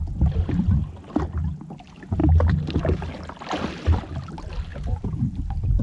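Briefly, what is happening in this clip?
Sea water slapping and sloshing against a drifting jet ski's hull in irregular surges.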